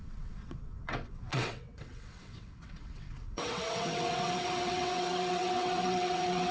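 A few clicks and knocks of wooden jig parts being handled and set, one sharp knock about one and a half seconds in. About three and a half seconds in, a power tool's electric motor switches on and runs steadily with a high whine and a hiss.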